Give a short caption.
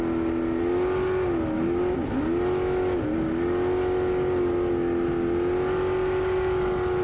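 Racing jet boat's engine running loud at high, steady revs.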